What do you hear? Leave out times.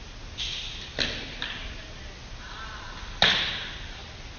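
Sword blows landing on round shields and armour in a sparring bout: about eight sharp knocks at uneven intervals.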